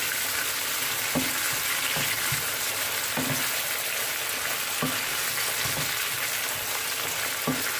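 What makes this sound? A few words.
frying pan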